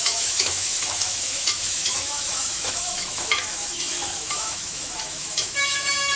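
Onion, tomato and spice masala sizzling in oil in a clay pot while a metal spatula stirs it, scraping and clicking against the pot. About five and a half seconds in, a short horn-like tone sounds for under a second.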